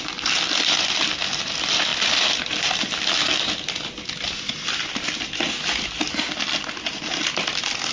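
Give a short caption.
Plastic packaging crinkling and rustling as a parcel wrapped in black plastic is handled, cut open with scissors and a bubble-wrapped box pulled out. Irregular crackles and sharp clicks throughout.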